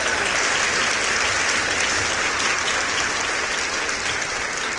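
Applause: dense, steady clapping that slowly fades.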